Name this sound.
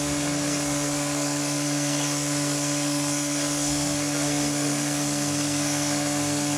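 steam locomotive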